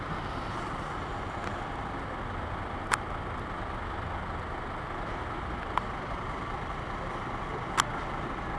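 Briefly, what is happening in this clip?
Fire engine's diesel engine running steadily while parked. About eight sharp clicks come at irregular intervals over it.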